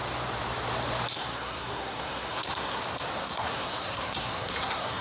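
Small magnets clicking and clinking, a scattering of light metallic clicks as they are pulled off the lifters in a BMW M54 cylinder head and gathered in the hand. A steady hiss and low hum run underneath.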